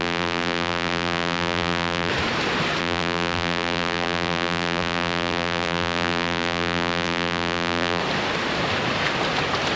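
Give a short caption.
Steady rush of a shallow creek's water, with a dog wading and splashing through the shallows.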